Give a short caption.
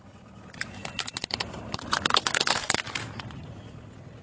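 Car tyre rolling slowly over small plastic toys on asphalt, crushing them with bursts of sharp cracking and crackling of breaking plastic over the car's low rumble. This happens several times, with short breaks between takes.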